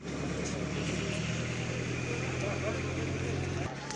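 A motor vehicle's engine idling with a steady low hum, with voices in the background; the hum cuts off near the end.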